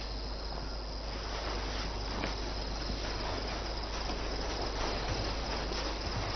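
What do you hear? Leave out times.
Steady insect chirping, like a night-time ambience, with one high continuous note over an even hiss.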